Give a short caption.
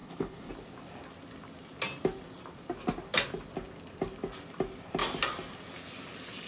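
Tinned mackerel frying with onion and seasoning in hot oil: a steady soft sizzle, with a metal spoon clinking and knocking against the pot in irregular bursts as it is stirred.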